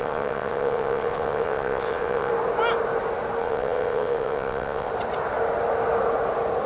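Boeing 787-9's Rolls-Royce Trent 1000 engines running at taxi power: a steady hum with a whine held on one pitch. A bird chirps twice over it, about two and a half seconds in and again near the end.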